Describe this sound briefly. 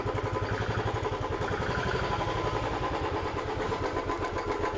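Motorcycle engine idling with an even, pulsing beat.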